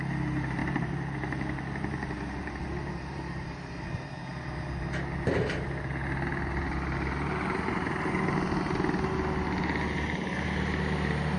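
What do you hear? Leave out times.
Ditch Witch SK3000 mini skid steer's engine running steadily as the machine carries a large log.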